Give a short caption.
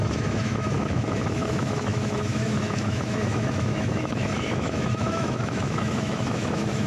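Combine harvester running steadily at work, its engine and machinery making a loud, even drone heard from the operator's seat.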